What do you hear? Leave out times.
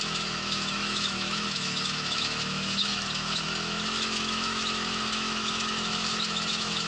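Polaris RZR side-by-side's engine running steadily at driving speed, its pitch shifting a little now and then with the throttle, heard from inside the open cab. Constant noise of tyres on a gravel track runs with it.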